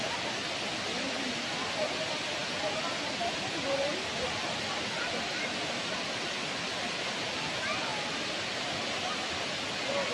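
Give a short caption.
Curtain waterfall, many thin streams pouring down a cliff face into a rocky pool, making a steady, even rush of water. Faint voices of people in the pool come through it now and then.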